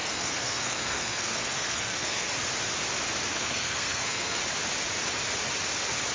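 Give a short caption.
Tiered waterfall spilling over rock ledges: a steady, hissy rush of falling water that does not change.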